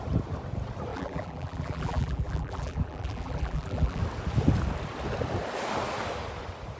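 Wind buffeting the phone's microphone in gusts over the steady wash of small waves on a sandy shore, the surf hissing louder about five and a half seconds in.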